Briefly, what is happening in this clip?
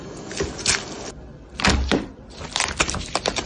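Close-up kitchen handling sounds from preparing crab and lobster: a string of separate cracks, crunches and tearing noises.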